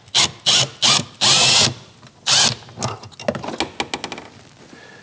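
Cordless drill/driver backing out the single screw that holds an aluminum engine heat shield, run in about six short trigger pulls with one longer run about one and a half seconds in. A run of light clicks follows about three seconds in.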